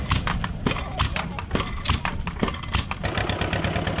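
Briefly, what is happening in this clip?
Engine of a small Hüttenwerk Michelstadt crawler bulldozer running with a steady fast beat as it drives.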